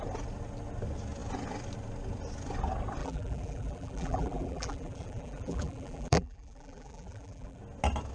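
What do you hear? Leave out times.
Steady noise of wind and sea on an open inflatable boat, with a low hum underneath.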